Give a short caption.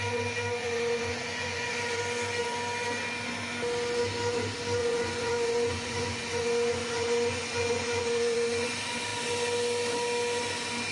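CNC router spindle running with a steady whine as it carves a teak panel.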